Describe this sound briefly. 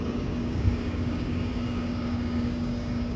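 Outdoor background noise: an uneven low rumble.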